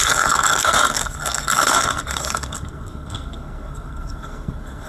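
Trading-card pack wrapper crinkling and rustling as it is handled and opened, for about two seconds, then only faint card-handling noise.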